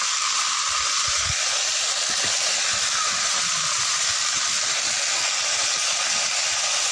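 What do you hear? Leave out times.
Poi (Malabar spinach) stems being snapped and torn by hand.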